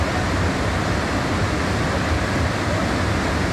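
Floodwater rushing through a dam's open spillway gates and crashing down below: a steady, loud, unbroken rush, heaviest in the low rumble.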